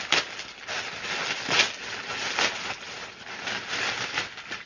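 Packaging and fabric rustling and crinkling as a garment is pulled out and unwrapped by hand, with a few sharper crackles over a steady rustle.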